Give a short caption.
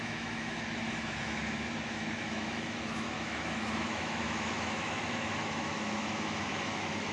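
Heavy diesel engines running steadily.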